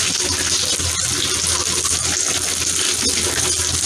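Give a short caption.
Rice-flour chicken balls deep-frying in hot oil in a kadai: a steady sizzle with fine crackling.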